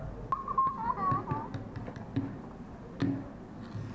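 Light clicks and taps of small plastic toys handled on a table, with a sharp knock about three seconds in. About half a second in there is a short, high, wavering voice-like sound lasting a little over a second.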